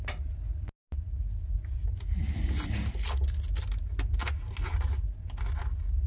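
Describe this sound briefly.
Scratchy rustling, scraping and clicking handling noises as a hand picks up and moves the power cord of a Stihl AL 301 charger, over a low steady rumble.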